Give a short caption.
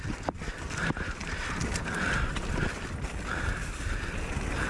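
Wind buffeting the camera microphone during a fast trail ride.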